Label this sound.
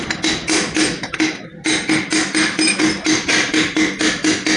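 hammer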